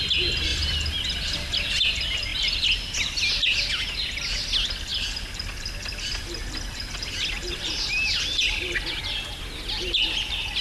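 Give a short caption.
Many birds chirping and whistling in short, scattered calls over a faint background hiss.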